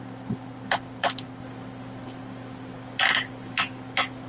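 A handful of faint, scattered clicks from a computer mouse and keyboard being worked, about seven in all, some in pairs, over a low, steady hum.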